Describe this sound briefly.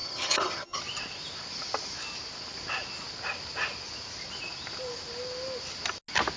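Knife chopping on a wooden cutting board in sharp, irregular knocks, a few of them loud.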